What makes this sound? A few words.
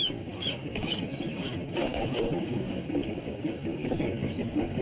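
bird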